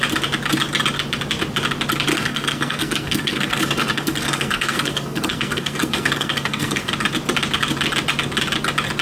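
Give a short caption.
Continuous fast typing on a HyperX Alloy Origins Core tenkeyless mechanical keyboard with HyperX Red linear switches: a dense, unbroken stream of keystroke clacks over a steady low hum.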